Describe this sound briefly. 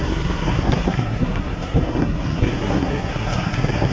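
Steady low rumble of a moving vehicle's engine and tyres on the road, with a few faint knocks as it rolls over the bridge's joints and patched surface.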